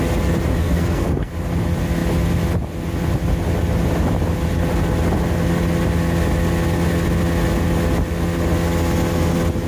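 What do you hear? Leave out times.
A small river boat's motor running steadily at cruising speed, a constant engine drone with wind buffeting the microphone.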